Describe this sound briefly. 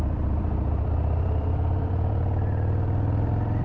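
2018 Harley-Davidson Fat Bob's Milwaukee-Eight V-twin running under way with a deep, steady rumble. It rises in pitch as the bike accelerates.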